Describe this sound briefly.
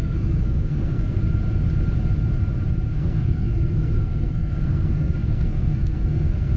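Steady cabin noise inside a Boeing 777-200 airliner descending on approach to landing: a loud, deep, even rumble with faint steady hum tones above it.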